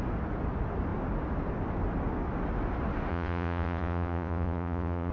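A steady, low rumbling rush of noise with no distinct events: a constant ambient sound bed.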